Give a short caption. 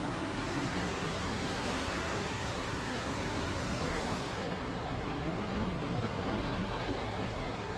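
Steady rushing of a mountain stream, a continuous even hiss of flowing water.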